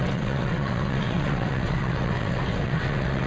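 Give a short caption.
Reef aquarium equipment running steadily: pump hum with the wash of circulating water.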